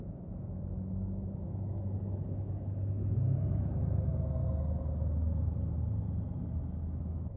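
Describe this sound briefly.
Steady outdoor rumble of traffic on a snow-covered street.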